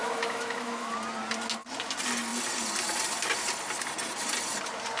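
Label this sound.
hand rubbing wood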